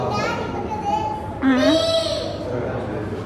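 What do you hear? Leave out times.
A young child's voice calling out and chattering without clear words.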